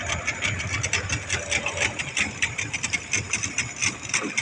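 Boat engine running steadily, with a rapid, even knocking over a low rumble.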